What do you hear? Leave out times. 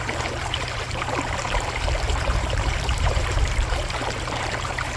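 Koi pond water running and trickling steadily.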